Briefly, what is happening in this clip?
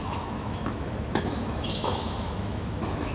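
Tennis ball being struck by rackets and bouncing on an indoor hard court.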